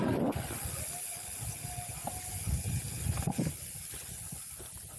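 Mountain bike rolling down a dirt trail: a steady low rumble of tyres and rattling parts with hiss, a loud jolt in the first half second and another short rattle about three and a half seconds in.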